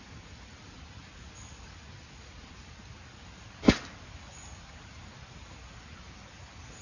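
A single sharp, loud crack about three and a half seconds in, over a steady low hiss. The sound drops out abruptly near the end.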